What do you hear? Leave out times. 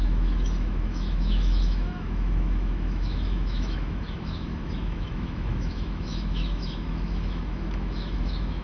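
Small birds chirping over and over in short calls, over a steady low hum.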